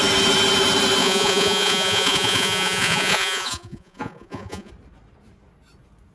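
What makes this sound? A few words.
drill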